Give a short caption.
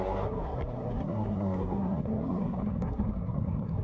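Factory Five Racing Cobra replica's V8 engine, heard from the open cockpit during an autocross run.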